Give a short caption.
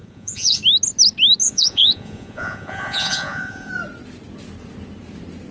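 Cinereous tit (gelatik batu) singing: five bursts of four to eight rapid, sharp repeated notes, each note a quick downward-sweeping whistle.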